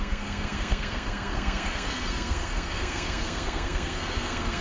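Diesel engine of a semi-trailer dump truck running steadily with a low rumble while its tipper body is raised to unload sand.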